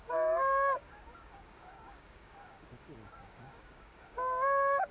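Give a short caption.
Goose honking: about five loud honks, each ending in a sharp upward break in pitch, with fainter honks from farther off in between.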